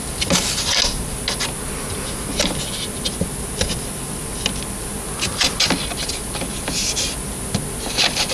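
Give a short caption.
Handling noise from an antique Edison mimeograph's hinged wooden frame.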